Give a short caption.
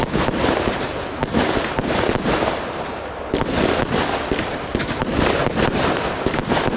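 Professional aerial fireworks display: shells launching and bursting in quick succession.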